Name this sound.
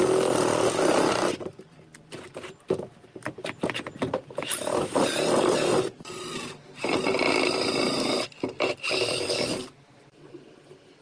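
drill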